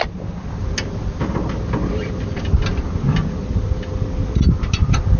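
Wind rumbling on the microphone, with scattered light metallic clicks as a microwave link dish's pole mount is tightened by hand, and a couple of dull knocks near the end.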